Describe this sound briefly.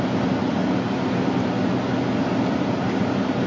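Steady low mechanical hum.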